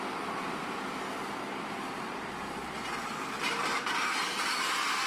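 Volvo EC 700B HR high-reach demolition excavator's diesel engine and hydraulics running steadily, getting louder and harsher about three and a half seconds in, with a single sharp knock just after.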